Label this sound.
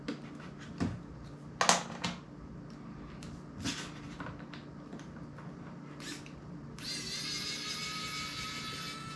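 electric screwdriver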